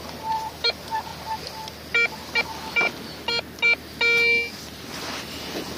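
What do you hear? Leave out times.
Garrett metal detector giving target tones over a buried object.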